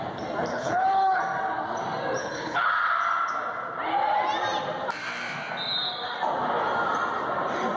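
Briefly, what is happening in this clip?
A basketball bouncing on a hardwood gym floor during play, among players' and spectators' shouts, all echoing in a large gymnasium.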